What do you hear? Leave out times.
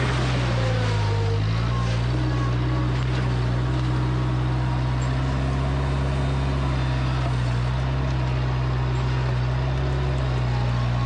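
Diesel engine of a Bobcat 843 skid-steer loader running steadily during backfilling.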